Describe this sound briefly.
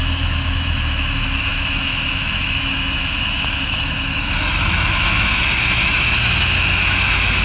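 Caterpillar 312B tracked excavator's diesel engine running under working load while it digs and swings buckets of soil, with a steady high whine over the engine rumble. One heavy thump stands out late on.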